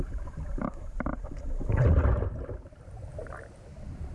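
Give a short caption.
Muffled underwater sound heard through a GoPro's waterproof housing as a swimmer moves through a submerged rock tunnel.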